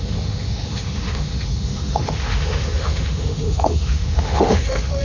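Steady low rumble of wind buffeting the microphone, with a single sharp tap about four and a half seconds in.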